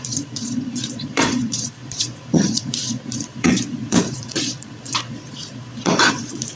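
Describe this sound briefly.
Spatula stirring grated carrots in a non-stick frying pan.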